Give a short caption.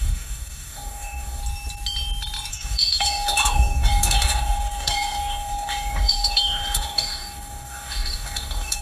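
Wind chimes ringing, with one long held tone and scattered high pings.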